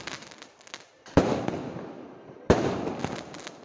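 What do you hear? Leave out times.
A Winner brand 30-shot multicolour aerial firework cake firing in steady succession.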